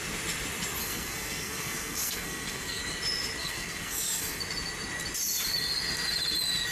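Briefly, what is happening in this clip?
Passenger train of the 08312 Banaras–Sambalpur Intercity Special passing on the far track.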